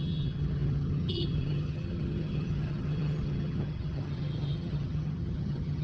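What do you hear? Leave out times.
Steady road and traffic noise of busy city streets, heard while riding a scooter through traffic.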